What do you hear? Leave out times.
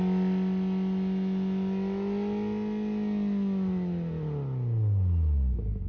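Toyota Premio's four-cylinder engine revved through an aftermarket remote-control valved exhaust, heard at the tailpipe, with the exhaust in its low-sound setting.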